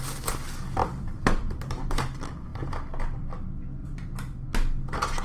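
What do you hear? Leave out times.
A 2021 Topps Clearly Authentic baseball card box being torn open by hand: irregular tearing and crinkling of the packaging, with scrapes and small clicks as the plastic-cased cards are handled.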